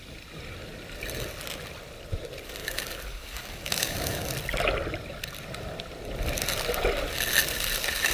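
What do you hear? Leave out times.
Motorboat running on open water with heavy wind noise on the microphone.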